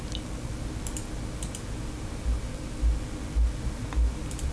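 A few faint, scattered computer mouse clicks over quiet room tone, with some soft low thumps in the second half.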